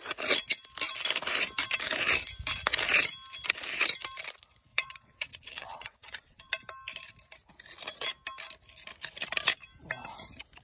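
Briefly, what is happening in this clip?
A small metal trowel scraping and clinking against stones and loose gravel.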